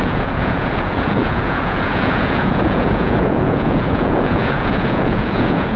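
Wind buffeting a bicycle-mounted action camera's microphone while riding at about 25 km/h: a loud, steady rushing, mixed with tyre and road noise.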